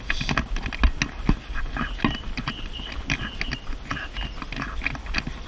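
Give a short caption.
Thule jogging stroller rolling fast over a tarmac path, its frame rattling with irregular sharp knocks and clicks over a steady low rumble of wheels and wind, along with running footsteps.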